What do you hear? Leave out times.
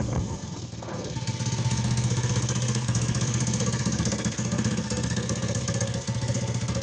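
Custom motorcycle engine running at a steady idle.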